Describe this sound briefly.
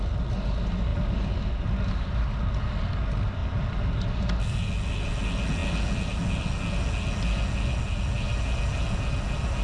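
Wind buffeting a road bike's action-camera microphone, a steady loud low rumble, mixed with the hum of tyres on asphalt as the bike picks up speed.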